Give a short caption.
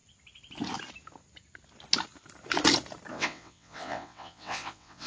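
A plastic sack being handled and crumpled, with irregular crinkling, crunching and knocking as a freshly caught snakehead is pushed into it.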